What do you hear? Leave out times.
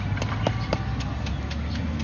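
Wooden pestle pounding in a wooden mortar: a steady run of dull knocks, with a few sharper clicks.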